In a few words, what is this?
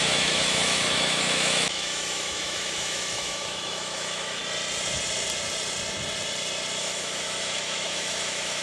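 engine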